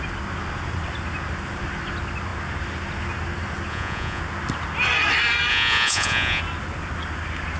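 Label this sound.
human voice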